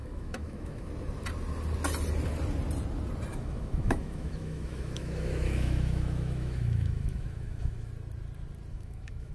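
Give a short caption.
Metal spatula scraping and tapping on a flat griddle where a rainbow pancake is cooking, with a faint sizzle and a run of sharp metallic clicks and scrapes.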